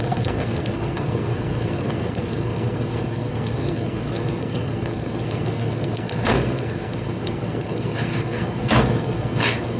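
Pet rat moving about its cage with an egg treat: faint scratching and small clicks over a steady low hum, with a few sharper knocks, the loudest about eight and a half seconds in.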